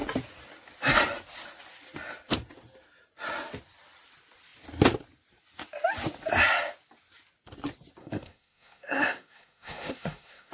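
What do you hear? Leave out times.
Irregular close-up handling noise: rustling, light knocks and clicks, and breathy puffs, coming in short separate bursts with brief silences between.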